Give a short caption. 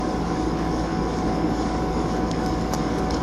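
Steady room hum and hiss, with three short clusters of faint clicks from a sleeping dog's mouth smacking, as if chewing.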